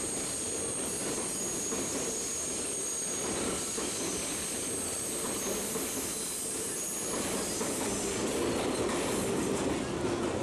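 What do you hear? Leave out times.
A New York City subway train runs along an elevated steel structure overhead: the cars rumble steadily and the wheels give off a continuous high-pitched squeal.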